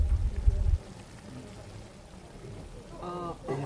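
A loud low rumble for about the first second, then the steady hiss of a large pot of rougail z'andouille simmering in its tomato sauce, with a short spoken word about three seconds in.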